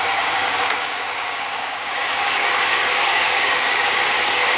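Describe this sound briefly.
Large band saw mill running, a steady high whine and hum over a dense mechanical noise as logs are fed to the blade.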